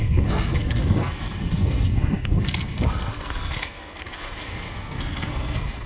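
Wind buffeting a GoPro's microphone while a Canyon Torque full-suspension mountain bike rolls fast down a dirt trail. The tyres rumble over the ground and the bike rattles and knocks over rough spots. The rumble eases about three and a half seconds in.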